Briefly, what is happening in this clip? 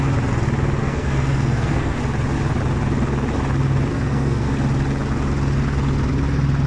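Helicopter hovering close overhead with a load line hanging beneath it: loud, steady rotor beat and turbine noise.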